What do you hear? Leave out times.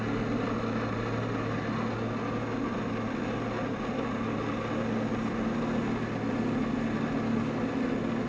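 Personal watercraft engine running steadily at high power, driving the water jet of a Flyboard.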